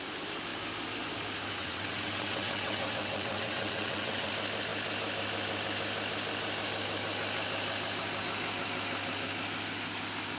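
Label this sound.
diesel engine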